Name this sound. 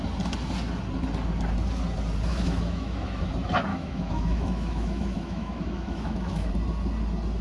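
backhoe loader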